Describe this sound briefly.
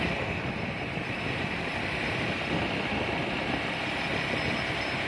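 Motorcycle riding at road speed: steady engine and road noise with wind buffeting the microphone.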